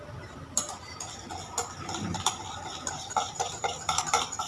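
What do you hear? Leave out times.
A kitchen utensil clinking against a ceramic mixing bowl while condensed milk and beaten yogurt are stirred together.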